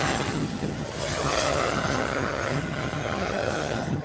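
Pahl Taurus two-stage turbine of a large-scale RC Mi-24 helicopter in flight, a steady high-pitched whine over a broad rushing noise.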